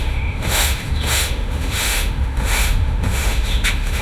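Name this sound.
broom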